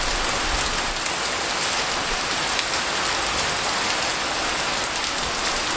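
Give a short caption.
Heavy rain falling steadily in a city.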